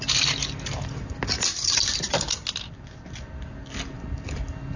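Plastic Lego pieces of a super-glued toy airplane breaking apart and clattering across concrete paving stones, with bursts of clatter about half a second in and again around two seconds in, then a few scattered small clicks.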